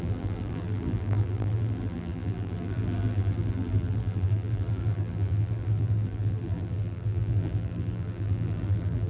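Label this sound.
vehicle interior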